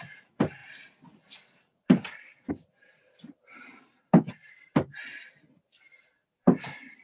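Feet thudding on a rubber gym floor during reverse lunges: two thuds per rep, about half a second apart, as one foot steps back and then returns, with a rep every two seconds or so. Each thud is followed by a short hiss.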